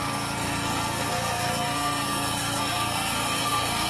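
Satoh S650G tractor's Mazda 1.0-litre four-cylinder gasoline engine running steadily, heard up close at the engine bay.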